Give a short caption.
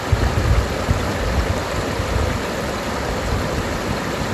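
Stream water rushing steadily around a beaver dam, the small river running high after rain.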